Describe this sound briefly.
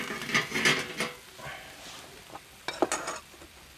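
Chicken pieces sizzling on a small charcoal grill, with short scrapes and knocks now and then as they are lifted off the grate onto a plate.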